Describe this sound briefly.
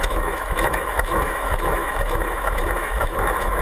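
Mountain bike being ridden on pavement, heard through a GoPro clamped to its rear stay: a loud, steady rumble of tyres, frame vibration and wind on the camera housing, with a few brief sharp dips.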